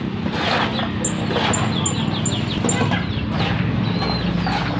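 Birds chirping again and again in short falling notes, with a run of five high peeps about a second in, over the scrape of a rake dragging loose oil palm fruitlets across bare ground.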